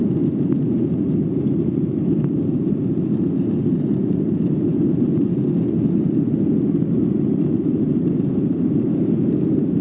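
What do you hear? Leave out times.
Steady cabin noise of a jet airliner climbing after takeoff: an even, low rumble of the engines and rushing air, heard from inside the cabin.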